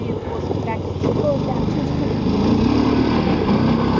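ATV engine running as the quad drives over rough dirt toward the listener, a bit louder and higher in the second half.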